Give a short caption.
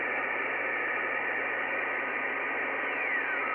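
Icom IC-R8500 receiver in upper-sideband mode on the 2-metre band, giving a steady hiss of band noise as the tuning dial is turned.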